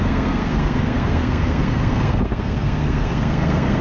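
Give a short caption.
168cc 6.5 HP single-cylinder four-stroke petrol engine of a homemade cargo tractor running steadily while the tractor drives along.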